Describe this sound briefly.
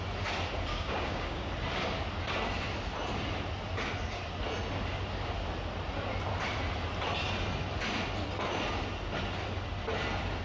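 Passenger train pulling slowly out of the station.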